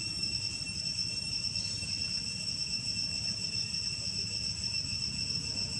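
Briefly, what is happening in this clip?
Steady high-pitched insect drone, as from cicadas, holding several even pitches without a break.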